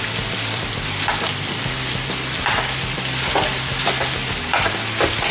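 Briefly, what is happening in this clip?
Coarsely mashed boiled potatoes being stirred with a steel spoon in a hot metal kadhai, the oil sizzling in a steady hiss. The spoon clinks sharply against the pan a few times.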